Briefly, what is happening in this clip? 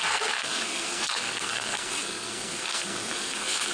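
A person wading through shallow lake water in waders while pulling a canoe toward shore, with water splashing and sloshing in bursts.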